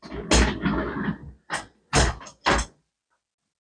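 Handling noise from a camera being picked up and turned around: rubbing and bumping with several dull knocks. The loudest knock comes about half a second in, and two more follow close together a little after two seconds.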